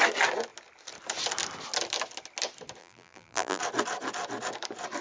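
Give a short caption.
Hand saw cutting through thin plywood in fast, continuous strokes, stopping briefly a few times.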